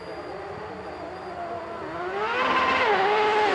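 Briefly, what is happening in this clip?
Rally car engines at race revs on a snowy special stage.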